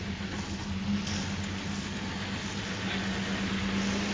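A vehicle engine running steadily at idle, a constant low hum.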